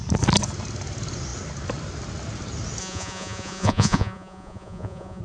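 Wind buffeting the microphone in a steady low rumble, with two short, loud crackling bursts, about half a second in and again about four seconds in.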